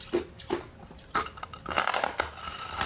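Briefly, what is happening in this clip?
A person biting into and chewing a block of packed crushed ice: rapid, continuous crunching and crackling, with a few louder bursts of crunching.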